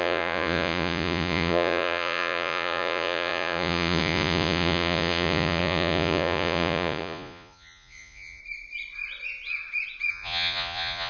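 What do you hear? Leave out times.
Passenger train passing.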